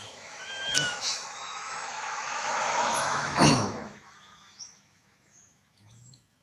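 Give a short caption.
Infant long-tailed macaque screaming.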